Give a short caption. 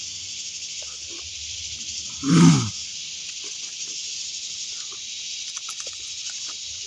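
Steady high-pitched insect drone.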